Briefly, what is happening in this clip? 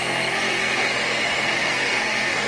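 Steady fan-like hiss of background noise.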